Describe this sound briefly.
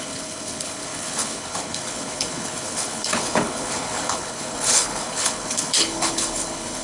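Flour-coated pork slices frying with a light sizzle in a nonstick frying pan, with wooden chopsticks clicking and scraping against the pan as the pieces are turned.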